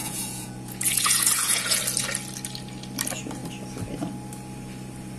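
Cold milk poured into a plastic blender jug: a splashing gush that starts about half a second in and tails off after a second and a half, over a steady low hum.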